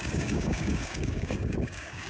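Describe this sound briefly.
Electric drive motors and belt drive of a small 3D-printed cart running as it rolls over asphalt, with a thin whine over a rolling rumble. The drive barely has the torque for its load and its belts keep slipping.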